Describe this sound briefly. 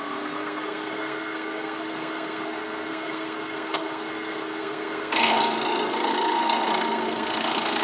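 Wood lathe motor running steadily at raised speed with an off-centre multi-axis spindle blank.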